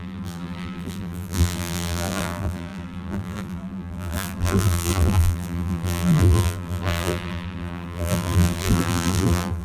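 Cardboard box flaps being pulled open and handled: irregular rustling, scraping and soft knocks, heavier in the second half, over a faint steady hum.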